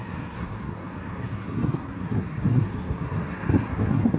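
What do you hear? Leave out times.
Distant Cat D7R bulldozer's diesel engine running steadily as it works dirt, heard as a faint low hum under gusty wind buffeting the microphone.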